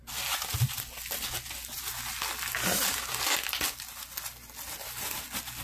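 Bubble wrap being pulled open by hand: crinkling, rustling plastic with sharper crackles about two and a half and three and a half seconds in.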